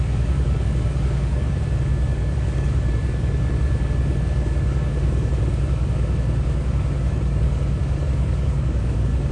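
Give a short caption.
Helicopter in flight heard from inside the cabin: a loud, steady drone of rotor and engine with a thin steady high whine over it.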